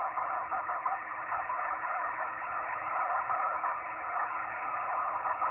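Icom IC-735 HF transceiver's speaker playing steady receiver hiss and band static while tuned to 14.061 MHz in upper-sideband mode, the sound cut off sharply below and above the narrow voice passband.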